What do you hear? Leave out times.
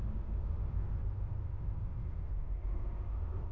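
Volvo truck's diesel engine running with a steady low rumble, heard from inside the cab.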